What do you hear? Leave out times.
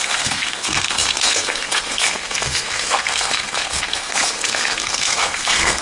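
A litter of puppies eating together from a shared metal bowl: a dense, irregular run of quick lapping and chewing clicks.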